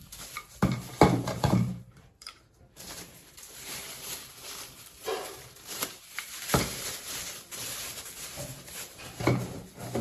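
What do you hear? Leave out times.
Plastic wrapping crinkling and rustling as plastic spice jars are handled and slipped into a plastic bag.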